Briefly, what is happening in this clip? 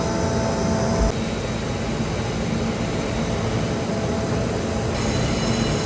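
Steady mechanical noise, a low rumble under a hiss.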